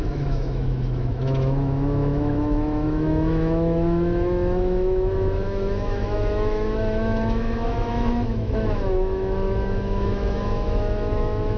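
Mazda MX5 NA's 1.8-litre four-cylinder engine heard from inside the cabin under hard acceleration on track, its pitch climbing steadily for several seconds. About nine seconds in the revs drop sharply, then rise again.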